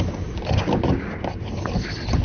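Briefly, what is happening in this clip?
Plastic push-pin clips being pressed into a car's wheel-well liner and plastic splash shield: faint scattered clicks and plastic-on-plastic rubbing, with a few sharper snaps.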